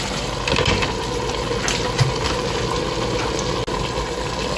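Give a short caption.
Vegetables and ground meat simmering in a square copper-coloured pan: a steady bubbling hiss. Now and then a sharp clink or knock of the glass lid and a wooden spatula against the pan.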